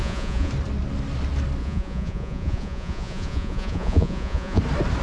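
Wind buffeting the microphone over the steady rush of sea water along the hull of a sailing yacht underway.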